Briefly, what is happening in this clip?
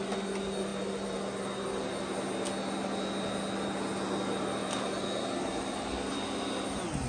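Miele vacuum cleaner running steadily.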